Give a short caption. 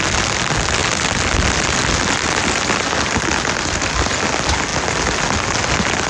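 Steady rain falling, a dense, even hiss of drops throughout.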